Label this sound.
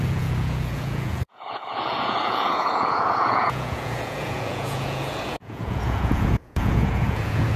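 traffic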